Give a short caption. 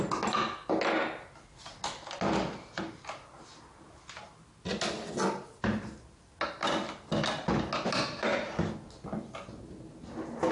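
Plastic and metal parts of a Husqvarna T540i XP cordless chainsaw being handled: irregular clicks, taps and knocks as the sprocket cover is taken off and the guide bar is set in place on a wooden workbench.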